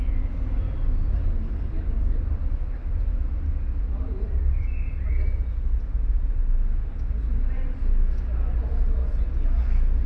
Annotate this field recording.
Cahors, Eglise Saint-Barthélémy.